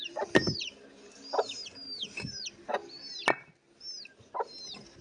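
Chicks peeping over and over in short, high, falling calls, with hens clucking and a few sharp knocks.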